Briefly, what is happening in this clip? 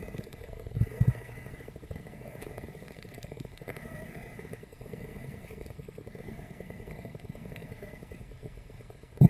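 Muffled underwater ambience of a shallow mountain stream heard from an underwater camera, a steady low rumble of flowing water. A few sharp knocks cut through it.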